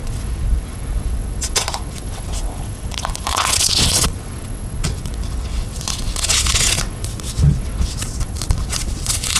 Sound effects > Objects / House appliances
Peeling a tangerine. Suggestion of use: tearing flesh, bones crushing. Recorded with Zoom H2.
fruit, tangerine, peeling